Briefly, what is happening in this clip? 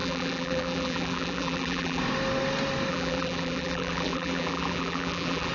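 JCB 3DX backhoe loader's diesel engine running steadily as the backhoe digs into a heap of earth and stones, its pitch wavering slightly with the load. A few sharp knocks stand out.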